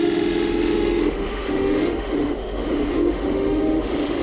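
Simulated tank-engine sound from the Henglong Walker Bulldog RC tank's onboard sound unit: a steady hum that, from about a second in, breaks up and jumps up and down in pitch.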